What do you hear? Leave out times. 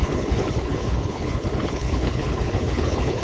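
Fishing boat's engine running steadily under way, with wind on the microphone.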